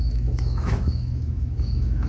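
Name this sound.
cricket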